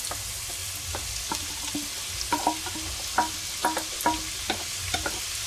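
Diced carrot, celery and onion sizzling as they are tipped into hot olive oil in a pot: a steady hiss, the start of sweating the soffritto. From about two seconds in, a wooden spoon scraping the vegetables out of a stainless-steel bowl knocks against it again and again, each knock ringing briefly.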